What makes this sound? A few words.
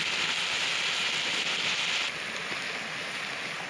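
frying meat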